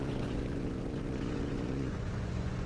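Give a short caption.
Harley-Davidson Low Rider S's 110-cubic-inch V-twin running at highway speed under a rider, with rumbling wind noise.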